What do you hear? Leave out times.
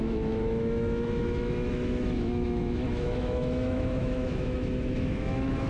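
BMW S1000RR inline-four engine accelerating.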